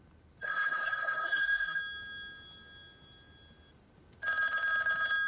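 An old-fashioned desk telephone's bell rings twice, each ring a rapid metallic trill about a second long whose tone fades away after it stops. It is an incoming call.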